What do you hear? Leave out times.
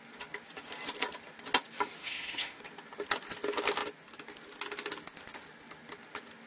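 Hands dismantling a slim laptop optical drive on a wooden bench: a small screwdriver turning its screws, and the thin sheet-metal cover and parts being lifted and set down. The result is a steady stream of irregular small clicks, taps and scrapes.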